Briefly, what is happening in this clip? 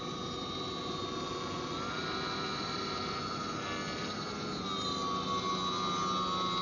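Electric motor and propeller of an RC SkyEye plane whining as it flies past low overhead.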